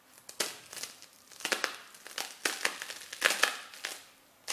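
Crunchy breadsticks snapping and crunching under a boot sole being pressed and trampled onto them, in several bursts of sharp crackles about a second apart. The loudest crunches come about two-thirds of the way through.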